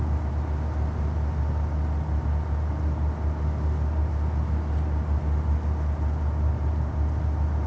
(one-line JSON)
{"title": "Rab, Ferry", "description": "Ferry aproaching Rab", "latitude": "44.70", "longitude": "14.87", "altitude": "6", "timezone": "Europe/Berlin"}